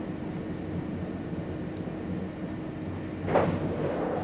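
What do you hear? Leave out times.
Steady rumble and low hum inside a regional passenger train carriage, with a few knocks standing out.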